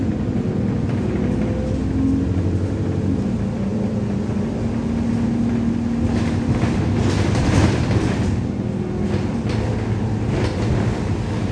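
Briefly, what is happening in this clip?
Alexander Dennis Enviro 200 bus under way, heard inside the cabin: its 6.7-litre diesel engine and Allison automatic gearbox hum steadily under the noise of tyres and road.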